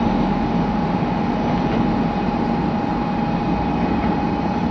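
Steady hum of a Shinkansen N700-series trainset standing at the platform, an even mechanical noise with one constant high tone held throughout.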